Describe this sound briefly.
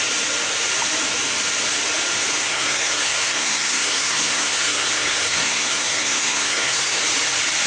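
An N-scale model train (Micro Ace JR Shikoku 8000 series renewal set) running on plastic viaduct track makes a steady hiss.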